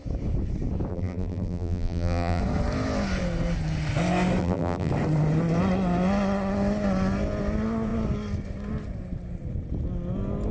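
Rally car engine at full throttle on a gravel stage, approaching and passing close by. Its pitch rises and dips with throttle and gear changes, loudest about halfway through.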